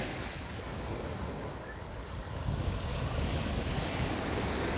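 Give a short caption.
Sea waves breaking and washing up a sandy beach.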